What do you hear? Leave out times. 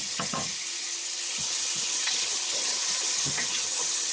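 Chopped onion sizzling in hot olive oil in a stainless steel pot, stirred with a wooden spoon that scrapes and knocks against the pot now and then.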